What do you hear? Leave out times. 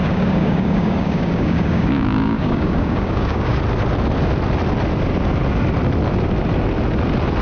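Dirt bike engine running under throttle while riding at speed, mixed with heavy wind buffeting on the microphone.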